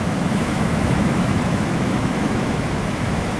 Donghe Township, Taitung County - Sound of the waves
Sound of the waves, Very hot weather
Zoom H2n MS+ XY
Taitung County, Taiwan, 6 September 2014